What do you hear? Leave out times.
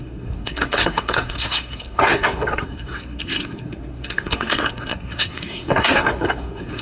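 Tarot cards being shuffled and handled: short bursts of quick flicks, snaps and rustles with pauses between them.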